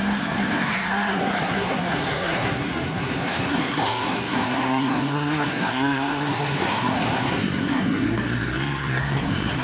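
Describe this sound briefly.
Motocross bikes racing, their engines revving up and falling back as the riders work the throttle and shift through the gears. Several engines overlap, each pitch rising and dropping.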